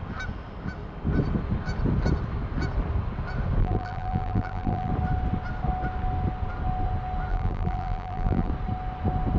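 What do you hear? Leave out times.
Geese honking in a quick series of calls over a low rumble of wind on the microphone.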